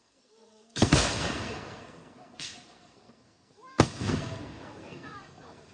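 Daytime fireworks: two loud aerial shell bursts about three seconds apart, each a sudden bang that echoes as it fades, with a smaller sharp crack between them.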